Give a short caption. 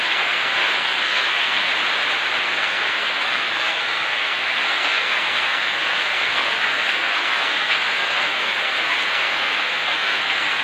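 Heavy rain falling steadily, a dense even hiss.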